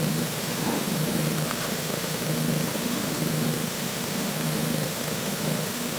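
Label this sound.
cat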